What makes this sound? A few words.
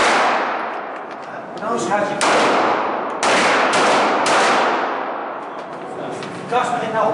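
pistol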